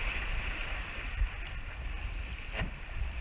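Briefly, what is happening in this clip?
Small motorboat under way on a choppy sea.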